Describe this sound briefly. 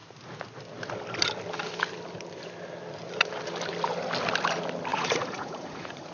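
A hooked rainbow trout thrashing and splashing at the surface as it is fought and scooped into a landing net, with uneven bursts of splashing and sharp slaps.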